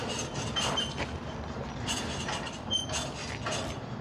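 Crane lifting a car in straps: a steady low engine rumble with repeated metallic clanks and short high squeaks.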